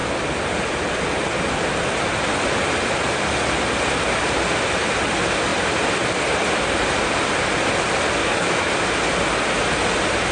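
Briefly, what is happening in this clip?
Rain falling steadily.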